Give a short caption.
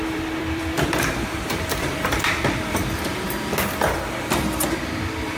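Hydraulic wire buckle forming machine running.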